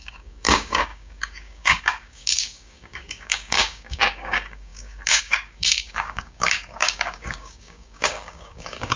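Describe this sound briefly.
Pre-cut pieces being pressed out of a printed puzzle-kit board, each one coming free with a sharp snap.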